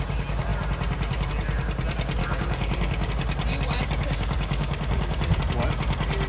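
Vintage two-cylinder John Deere tractor engine pulling a tractor-pull sled under load, its exhaust popping in a rapid, even rhythm.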